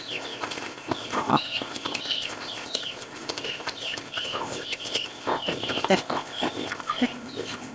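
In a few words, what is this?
marmoset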